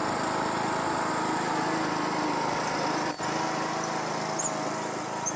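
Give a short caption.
John Deere riding lawn mower engine running steadily while the mower tows a person through the mud.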